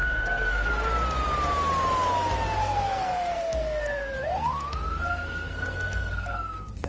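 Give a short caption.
Fire engine siren wailing.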